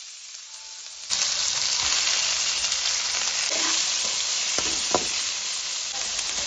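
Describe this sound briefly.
Sliced onions and green chillies frying in oil in a pan.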